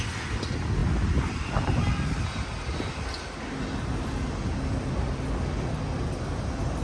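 Wind rumbling and buffeting on the microphone in a sandstorm, with a faint steady hum through the middle.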